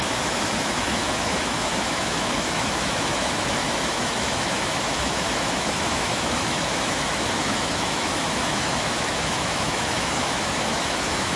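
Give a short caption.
Shallow stream running fast over rocks and riffles, a steady, unbroken rush of water.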